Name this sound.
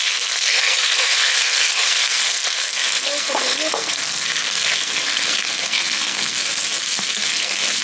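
frying oil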